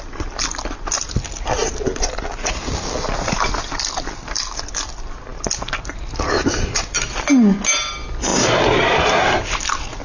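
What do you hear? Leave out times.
Close-miked eating of boiled dumplings.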